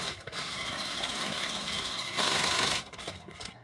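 Myungsung industrial sewing machine stitching a leather boot upper. It runs steadily for about two seconds, runs louder for the last half second, then stops about three seconds in.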